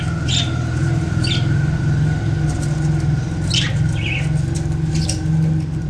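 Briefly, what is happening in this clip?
Budgerigars chirping.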